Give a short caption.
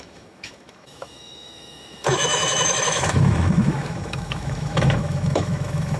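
A few light knocks.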